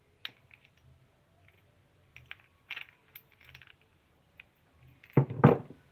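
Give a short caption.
Small steel parts of a dismantled tie rod end clinking and clicking against each other as they are handled.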